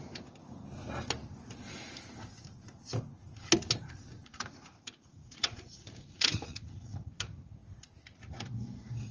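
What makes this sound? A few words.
hand tools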